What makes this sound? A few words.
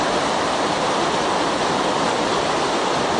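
stream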